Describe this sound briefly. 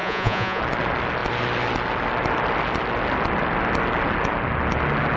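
Loud, steady hiss and static of weak mediumwave (AM) radio reception on 1170 kHz.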